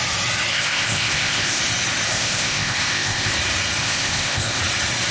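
Thinly sliced marinated beef sizzling steadily in a hot frying pan as it is stirred and turned over with a wooden spatula.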